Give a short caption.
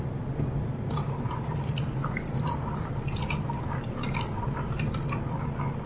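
A hand swishing and rubbing a bowlful of lotkon fruits in water: faint scattered clicks, squelches and small splashes as the wet fruits knock and rub together.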